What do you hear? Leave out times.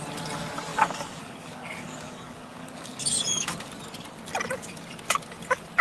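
Light clicks from a ring light's tripod stand as it is handled and extended, with a few short, high-pitched squeaky chirps in between.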